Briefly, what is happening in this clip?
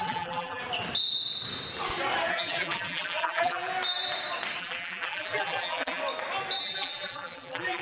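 Basketball practice on a hardwood court, echoing in a large gym.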